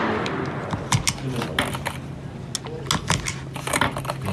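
Sharp clicks at uneven intervals as .40 S&W cartridges are pressed one by one into an HK USP pistol magazine. It opens on the fading echo of a loud bang.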